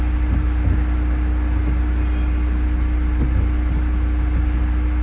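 Steady low electrical hum with a faint tone above it and even background hiss, with a few faint light ticks: the recording's room tone between spoken sentences.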